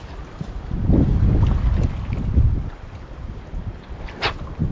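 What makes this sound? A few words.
wind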